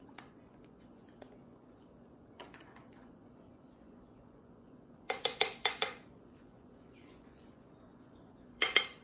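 Hard makeup tools clinking against each other as they are handled. There are a few faint clicks, then a quick run of about five ringing clinks some five seconds in, and two sharp clinks near the end.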